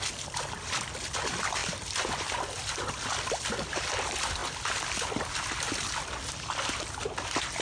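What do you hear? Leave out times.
Footsteps splashing and squelching through shallow floodwater and mud, in an uneven series of wet sloshes.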